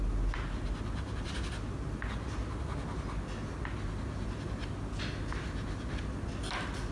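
Soft pastel stick scratching against paper in a few short, scattered strokes, over a steady low hum.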